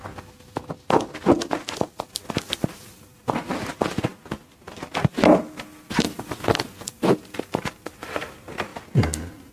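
Handling noise of a clip-on microphone being fastened at the collar: irregular rustling, scraping and knocks of fingers and fabric on the mic, with a dull thump near the end.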